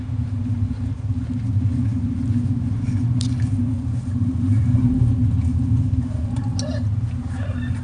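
Mother cat purring, a steady low rumble that does not let up, with a couple of faint clicks over it.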